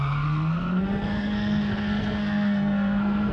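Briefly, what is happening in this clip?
Nissan 240SX's turbocharged SR20DET four-cylinder revving hard while drifting, heard from inside the cabin. Its pitch climbs and falls again and again and is often held at the top.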